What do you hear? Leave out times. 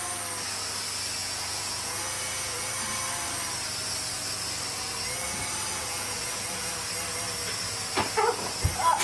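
Small electric motor and rotor of an Air Hogs Vectron Wave toy flying saucer whining as it hovers.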